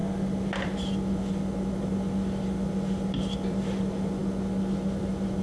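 Steady low hum with two small sharp clicks, one just under a second in and one a little past three seconds.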